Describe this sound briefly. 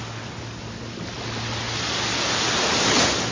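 Small waves breaking and washing up a sandy beach.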